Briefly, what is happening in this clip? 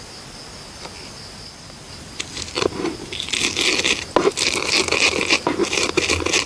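Insects buzzing steadily on one high note.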